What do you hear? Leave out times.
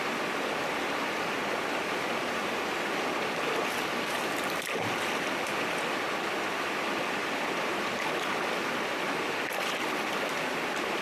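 Small rocky creek flowing, a steady rush of water over stones, broken a few times by brief, sharper, louder sounds.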